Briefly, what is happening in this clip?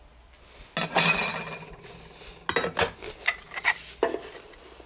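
Square high-speed-steel graver blank, held in an angled sharpening block, being ground on a powered diamond-disk hone at finer grits. Scattered clicks and clacks come from the block and tool being handled.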